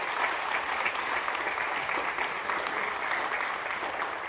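A crowd applauding, a dense steady round of handclaps.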